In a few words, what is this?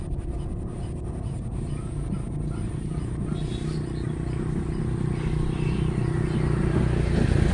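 vehicle engine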